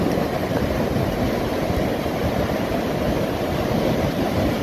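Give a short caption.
Steady, low-pitched noise of wind buffeting the microphone over the wash of rough sea surf.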